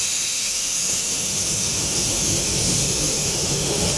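Steady hiss of compressed air from a blow gun on an INGCO ACS224501 oil-free air compressor's hose, blasting into a burning wood fire, with a low rumble underneath.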